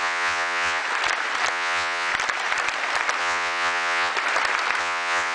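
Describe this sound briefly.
Audience applauding, dense steady clapping that breaks out suddenly and holds at an even level.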